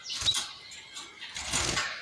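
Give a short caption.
Caged canaries giving short, faint chirps, among scattered small clicks and rustles of birds moving about the cage.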